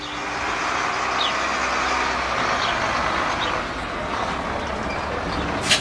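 Rear-loader garbage truck pulling up and running, a steady noisy rumble, with a single sharp clank about five and a half seconds in.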